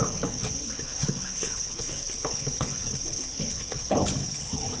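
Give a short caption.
Steady high-pitched chirring of insects, likely crickets, with scattered light knocks and clatter and faint distant voices over it.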